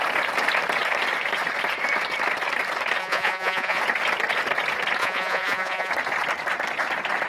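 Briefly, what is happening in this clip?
Theatre audience applauding: many hands clapping in a dense, steady ovation.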